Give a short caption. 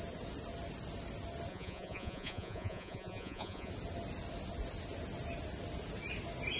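A steady, high-pitched drone of insects runs throughout, with a few short bird chirps.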